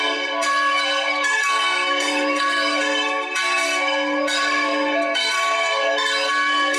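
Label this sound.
church bell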